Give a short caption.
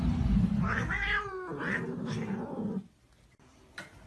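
A cat yowling.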